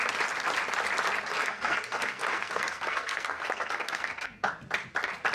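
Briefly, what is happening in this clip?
Audience applauding steadily.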